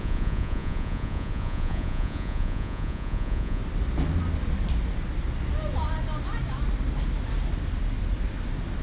in the Park
Please turn up the volume a little. Binaural recordings, Sony PCM D100+ Soundman OKM II
1 August 2015, 17:21